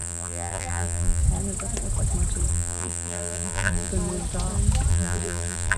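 Soft, unclear talk among a few people, mostly in the second half, over a steady high-pitched insect drone and a low rumble.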